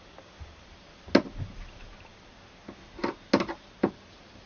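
A few sharp, light knocks and clicks: one about a second in, then three or four close together between about three and three and a half seconds in. They come from a screwdriver tip knocking against a screw and the plastic frame of a caravan window blind.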